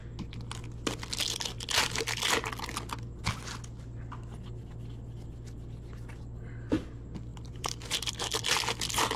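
Wrappers of Upper Deck hockey card packs being torn open and crinkled by hand, in two bouts of quick tearing: one about half a second in and another near the end, with a few single crackles between.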